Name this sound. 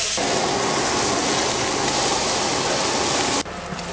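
frying meat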